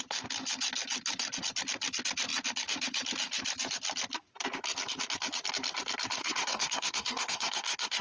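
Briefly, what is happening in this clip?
Hand-tool work on a snowmobile's chaincase.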